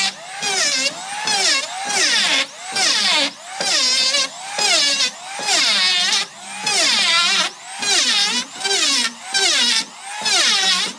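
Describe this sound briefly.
Handheld electric power tool smoothing the wooden hull planks of a boat in quick, short repeated passes.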